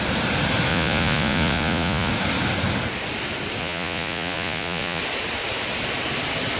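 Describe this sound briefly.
Ocean surf breaking against shoreline rocks: a loud, steady rush of water and spray.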